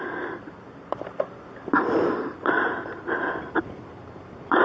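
Short breaths and a few light metallic clicks from brake caliper parts being handled, with about four brief hissy breaths spread through the clip.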